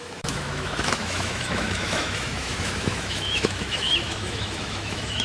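Steady low wind rumble on the microphone, with a bird giving a few faint, short, high chirps in the second half.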